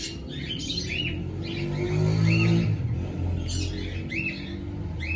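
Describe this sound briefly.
Caged parrots squawking.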